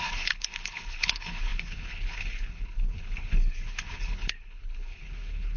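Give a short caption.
An off-road vehicle drives along a rough dirt trail, heard from a camera mounted outside on its hood. Wind buffeting and a low engine drone run underneath dense crackling from the bumpy ride.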